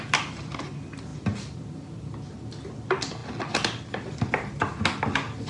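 Plastic water bottle being handled, giving an irregular scatter of light clicks and crackles that is thickest in the second half.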